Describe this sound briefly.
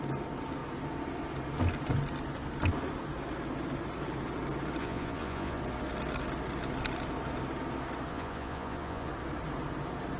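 Cabin noise of a Honda Freed Hybrid on the move.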